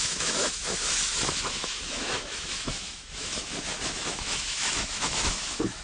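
Dry grass and reed stalks rustling and crackling as they are handled and stuffed into a duck blind's cover, close to the microphone, with wind rumbling on the microphone. There is a louder knock about five seconds in.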